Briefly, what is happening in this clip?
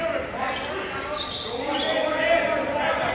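Basketball bouncing on a hardwood gym floor amid many voices, players and spectators calling out and chattering, echoing in a large gymnasium.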